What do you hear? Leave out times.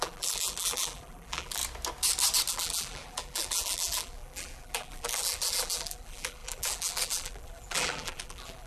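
Repeated short bursts of clicking and scraping from a hand tool working on plastic and metal parts under a sport bike's seat, over a steady low hum.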